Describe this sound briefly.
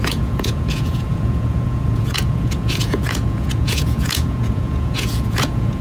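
Baseball trading cards being sorted by hand, the stiff cardboard cards slid apart and flicked against each other, giving a few scattered sharp clicks.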